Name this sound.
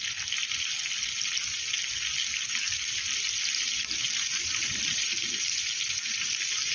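frying fish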